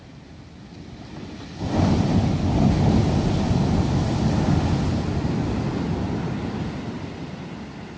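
Ocean wave breaking on a sand beach: a sudden loud crash about one and a half seconds in, then the rush of surf washing up the shore and slowly fading, over a low steady hiss of surf.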